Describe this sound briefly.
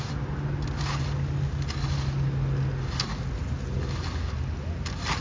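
Model cement mixer truck's drum turning to discharge its load, with a steady low hum.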